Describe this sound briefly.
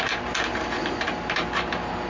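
Light, irregular clicks and taps in short clusters as hands work parts at a moped's front wheel and fork, over a faint steady hum.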